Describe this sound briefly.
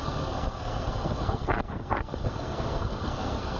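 Motorcycle engine running steadily while riding, with wind buffeting the microphone and road noise.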